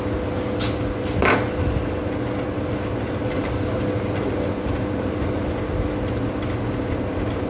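Metal drill parts handled and knocked on a workbench: one sharp clack about a second in and a couple of lighter clicks near the end, over a steady background hum.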